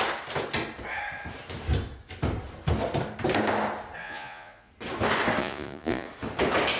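Hammer and pry bar knocking and prying at the wooden deck framing around a bathtub: a run of irregular hard knocks and bangs, easing off briefly about four and a half seconds in before more strikes.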